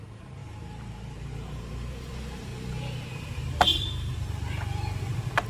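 Low rumble of a motor vehicle engine that grows louder over the second half. Two sharp taps, about three and a half and five and a half seconds in, come from a foam-board window cover being pressed into a car door's window frame.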